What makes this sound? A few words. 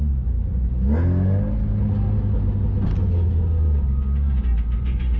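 jeep engine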